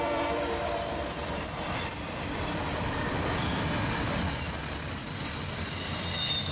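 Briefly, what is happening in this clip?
Freight train rolling past with its wheels squealing high and wavering against the rails over a steady rumble of cars.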